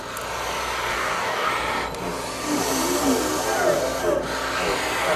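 Accordion bellows worked without sounding notes, giving a breathy rush of air. About halfway through, thin wavering tones come in over the air noise.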